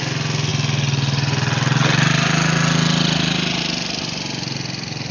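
A small petrol engine running with a steady low hum. It grows louder to a peak about two to three seconds in, then fades.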